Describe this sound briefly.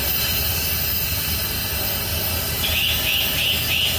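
Loud steady hiss of a trigger-gun wand blasting into a torch-heated two-stroke motorized-bike exhaust pipe to clear the burnt carbon.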